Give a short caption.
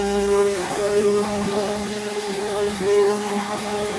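Handheld electric random orbital sander running with a steady motor hum, sanding cured carbon-fibre body filler (bog) on a steel bonnet.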